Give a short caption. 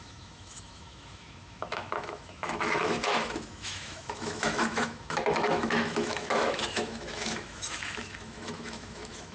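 Hard plastic air filter cover being fitted and pressed onto a Briggs & Stratton Classic lawn mower engine: clusters of clicks, knocks and plastic rubbing.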